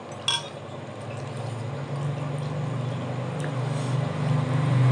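A vehicle's low engine hum, growing steadily louder as it approaches. A single light clink about half a second in.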